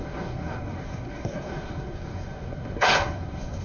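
A dog barks once, a single short bark about three seconds in.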